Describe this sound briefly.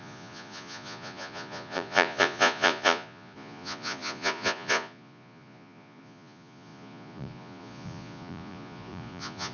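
Hitachi cordless impact driver driving screws into pine planks.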